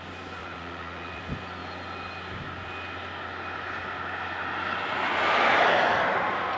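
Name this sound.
vehicle engine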